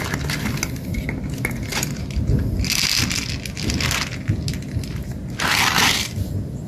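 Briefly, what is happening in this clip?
Dry popcorn kernels rattling and a plastic bottle and bag crinkling as the kernels are handled and poured, in short bursts.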